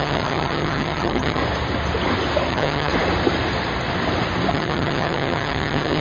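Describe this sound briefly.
Steady rush of flowing creek water, an even hiss with no distinct events.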